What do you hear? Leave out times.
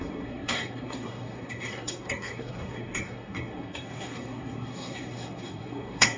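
Cutlery clicking and scraping against plates and dishes while eating. Soft clicks are scattered through it.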